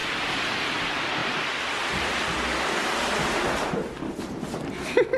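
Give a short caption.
Inflatable air mattress dragged over carpet.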